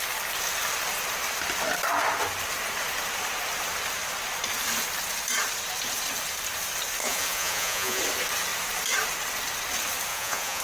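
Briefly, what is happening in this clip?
Pork pieces sizzling in an aluminium wok, with a metal spatula clicking and scraping against the pan at irregular intervals as they are stirred.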